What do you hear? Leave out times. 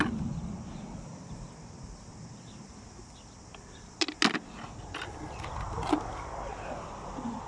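Footsteps on a stony beach.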